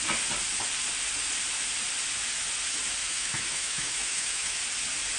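Pieces of chicken breast sizzling steadily as they fry in hot oil in a pan, with a few light knocks.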